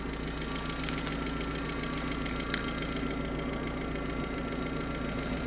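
UAZ 31512's four-cylinder petrol engine idling steadily at about 800 rpm, its ignition timing still set well off. A few faint clicks sound over the idle.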